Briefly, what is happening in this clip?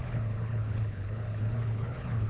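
Open Maruti Gypsy jeep's engine running steadily under load, pulling the jeep over a steep bare rock slope, heard from inside the open cabin.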